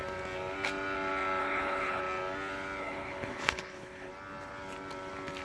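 A steady whine of several pitched tones from a 2002 Smart Fortwo CDI with its dipped headlights switched on: a noise that comes with the lights and that the owner cannot place. A sharp click about three and a half seconds in.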